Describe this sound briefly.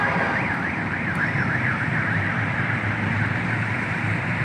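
Steady outdoor city background of distant road traffic.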